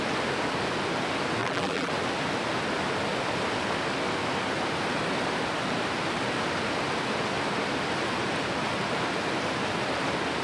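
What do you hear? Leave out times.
Fast mountain river rushing over rocks in a steady, loud wash of white water.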